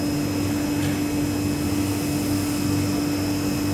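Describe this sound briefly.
Steady hum of powered machinery, one strong low tone over an uneven throbbing rumble and a background hiss.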